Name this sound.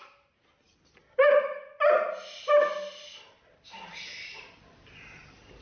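dog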